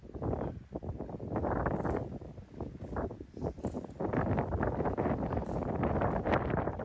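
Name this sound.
wind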